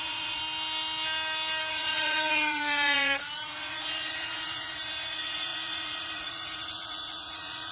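Handheld corded rotary tool with a cutting wheel running at high speed, a steady whine. About two seconds in, its pitch sags for about a second as the wheel is pressed into the plastic console trim, then snaps back up.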